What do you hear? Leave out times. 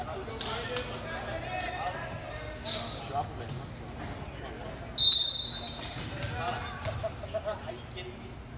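Gym sounds during a break in volleyball play.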